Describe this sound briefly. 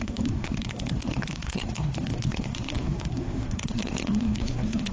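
Wood fire burning in a fireplace, its logs crackling with frequent sharp pops and snaps, over a low steady hum.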